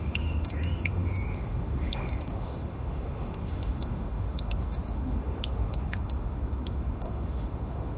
Friedhof Grunewald, Bornstedter Straße, Berlin, Germany - Grunewald Cemetery - quietly dripping tap
Sunny weather. The cemetery is very carefully looked after. Sunday activity is cleaning the paths and watering the plants from one of many taps. The one or two unkempt graves with waist high weeds are so out of place that I found myself troubled and wondering why. What family or friendship history was implied? What had happened to keep them away?